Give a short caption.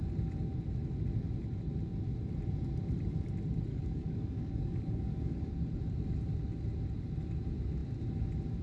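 Boeing 777 cabin noise on the ground: a loud, steady low rumble of the jet engines and wheels on the runway, with a thin steady whine above it, heard from inside the cabin.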